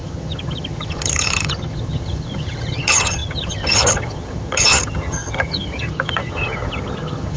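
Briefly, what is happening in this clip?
Socket ratchet clicking in short runs as it turns the fitting on a small wind turbine generator's shaft.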